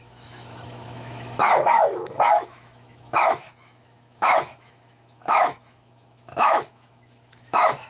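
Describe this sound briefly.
Boston terrier barking for attention.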